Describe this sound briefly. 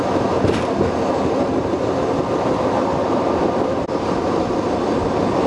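Open-air tourist trolley car running along the rails: a steady rumble of wheels and running gear on the track, with an occasional clack over rail joints.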